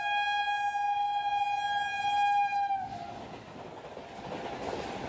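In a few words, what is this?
train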